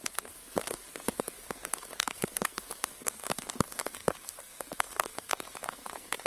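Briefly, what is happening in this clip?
Rain pattering: a dense, irregular stream of small drop ticks that keeps on without a break.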